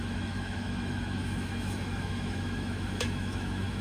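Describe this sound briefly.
Steady mechanical hum, like a fan or small motor running.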